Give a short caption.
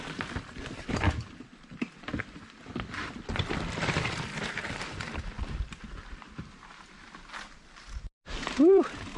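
Mountain bike ridden over rooty, rocky forest singletrack: tyre noise on dirt and rock, with repeated knocks and rattles from the bike as it hits roots and stones.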